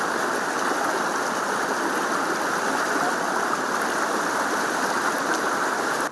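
Floodwater rushing steadily over a road around a half-submerged sign, a dense even rush of flowing water; it cuts off suddenly near the end.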